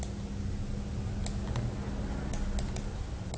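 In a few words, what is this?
mouse clicks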